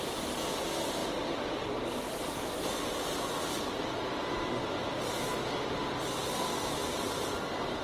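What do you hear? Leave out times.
Steady, loud mechanical rumble and hiss of heavy machinery running in a locomotive repair shop, with a faint low hum and no breaks or impacts.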